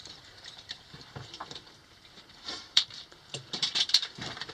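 A person climbing down rock: scattered scuffs, scrapes and clicks of boots and climbing gear, with one sharp click about three seconds in and a quick run of them near four seconds.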